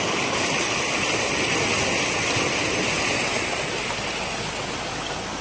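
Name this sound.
creek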